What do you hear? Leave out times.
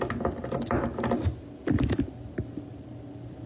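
Small magnetic metal balls clicking and clattering as they are pulled apart and snapped back together by hand.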